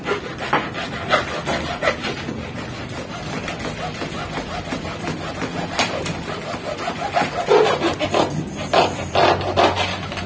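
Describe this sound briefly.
Hand saw sawing down through soil and roots around the inside of a plant pot, in uneven scraping back-and-forth strokes with sharp clicks, to loosen a desert rose's root ball from the pot.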